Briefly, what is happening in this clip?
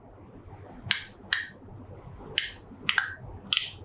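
Ultrasonic clicks recorded from grapevines under stress, shifted down into the hearing range and packed close together.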